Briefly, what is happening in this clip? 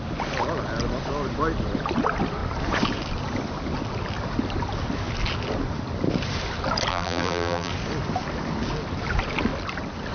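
Water sloshing and splashing around the legs of someone wading through a rocky river, with wind buffeting the microphone as a steady low rumble. A few brief sharper splashes stand out.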